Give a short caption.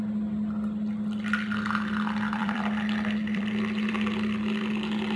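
Hot milk tea poured in a thin stream into a ceramic mug, splashing and frothing.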